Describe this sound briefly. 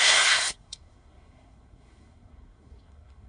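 Airbrush spraying heavily thinned enamel paint.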